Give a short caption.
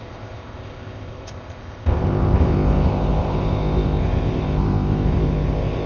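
Tractor engine running at a steady speed.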